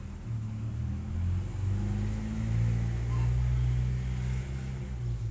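Low engine rumble of a motor vehicle, swelling to its loudest around the middle and easing off near the end.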